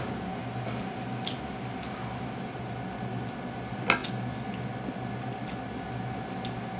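Steady hum of an electric fan, with two sharp knocks about one and three and a half seconds in and a few lighter clicks as a chocolate-covered crispy bar is handled on a plate.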